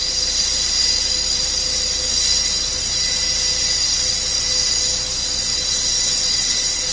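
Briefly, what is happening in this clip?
Airbus A400M Atlas TP400 turboprop engines running on the ground: first a loud, steady, high-pitched turbine whine.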